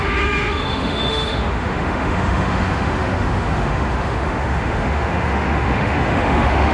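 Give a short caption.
City street traffic noise.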